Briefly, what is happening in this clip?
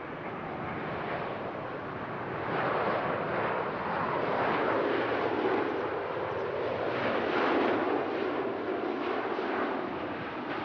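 Jet engines of a large widebody airliner passing close by.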